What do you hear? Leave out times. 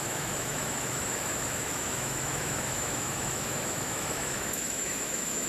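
Insects trilling steadily at one high pitch over a constant outdoor hiss.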